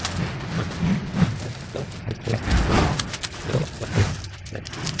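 Plastic wrapping being handled and pulled off a fishing rod, giving irregular rustling and crinkling with scattered small clicks.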